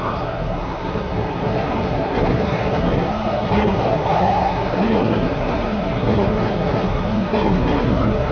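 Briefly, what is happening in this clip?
JR West 221-series electric train running at speed, heard from inside the passenger car: a steady rumble of wheels on rail, with irregular clacks as the wheels cross rail joints.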